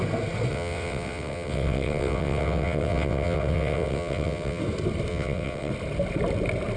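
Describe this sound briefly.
Underwater rushing and bubbling of water, heard muffled through a camera's waterproof housing, with the bubbles of divers' scuba regulators.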